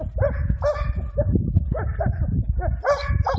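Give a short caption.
Hamiltonstövare hound baying on a hare trail: a string of short, pitched bays in uneven spells. The hound is struggling to sort out the hare's tracks.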